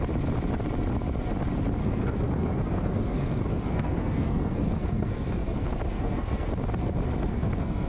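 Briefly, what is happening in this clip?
Steady wind noise buffeting the microphone of a camera moving with a bicycle at speed.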